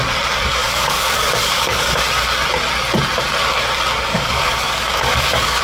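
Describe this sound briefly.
A wooden spoon stirring vegetables in a stainless-steel stockpot, knocking now and then against the pot, over a steady sizzling hiss of food frying.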